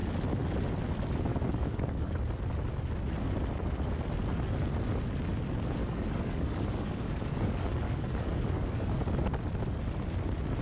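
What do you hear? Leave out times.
Steady rush of wind buffeting the microphone over the low rumble of a vehicle driving along the road.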